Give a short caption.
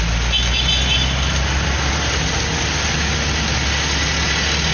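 Steady low engine rumble and road noise of a car driving in dense city traffic, heard from inside the car.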